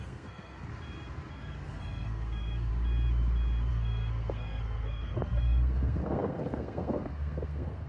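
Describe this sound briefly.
Passenger carriages of a departing diesel-hauled train rolling past on the rails and pulling away.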